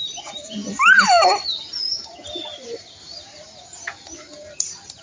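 Small birds chirping again and again in the background, short high chirps throughout. About half a second in comes one loud, short squeal that rises and then falls in pitch.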